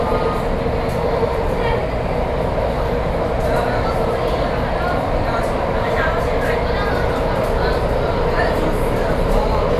Sanchong, New Taipei city - in the MRT train